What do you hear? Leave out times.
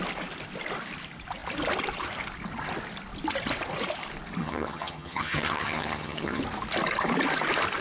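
Kayak paddle strokes dipping and splashing in calm river water.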